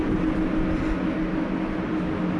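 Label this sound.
fox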